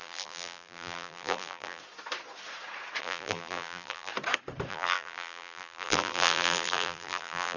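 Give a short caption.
Scattered knocks, clatters and crashing sounds.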